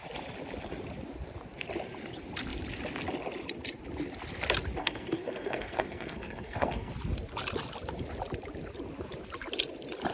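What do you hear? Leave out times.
Irregular water splashing and sloshing, a run of short splashes over a steady watery wash.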